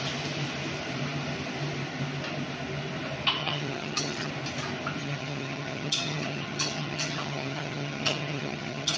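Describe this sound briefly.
Vegetables cooking in milk in a kadai, a steady hiss throughout.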